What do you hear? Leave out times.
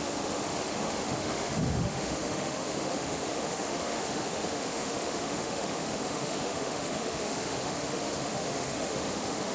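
River water pouring over a low dam spillway and rushing through rocky whitewater rapids: a steady, dense rush of water.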